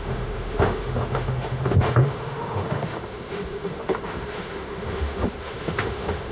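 Scattered light knocks and bumps in a small boat cabin, with two louder thumps close together about one and a half seconds in, over a faint low hum: someone moving about and handling the camera.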